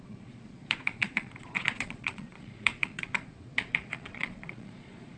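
Typing on an AULA F98Pro mechanical keyboard with transparent polycarbonate keycaps: about two dozen quick keystrokes in three short runs, starting a little over half a second in and stopping around four and a half seconds in.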